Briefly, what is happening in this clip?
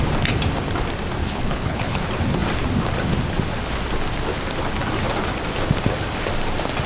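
Steady rain falling on an umbrella, with many sharp drop ticks over a constant hiss.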